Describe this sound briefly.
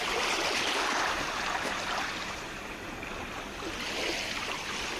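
Small waves of a calm sea lapping on a pebble shore.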